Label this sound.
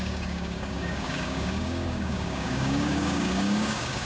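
engine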